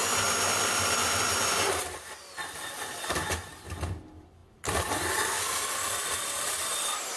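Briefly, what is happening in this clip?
VEVOR 1100 W variable-speed portable bandsaw running through a square metal tube clamped in a vise, with a steady whine.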